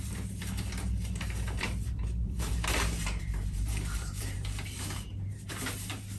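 Sheets of paper being handled and leafed through: faint irregular rustling with a louder rustle about three seconds in, over a low steady hum.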